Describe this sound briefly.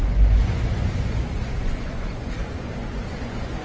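Wind buffeting the microphone over the low rumble of a moving tour boat and the wash of water.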